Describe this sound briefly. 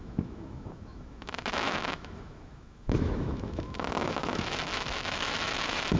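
Aerial firework shells bursting.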